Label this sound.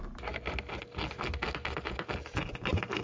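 screwdriver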